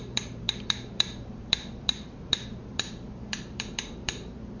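A paintbrush tapped against the handle of another brush, giving light, sharp clicks about three times a second at uneven spacing; each tap knocks flecks of white paint off the bristles as spattered snow.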